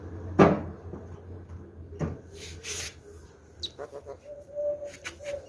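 A sharp knock about half a second in, another about two seconds later, then a scatter of lighter clicks and taps.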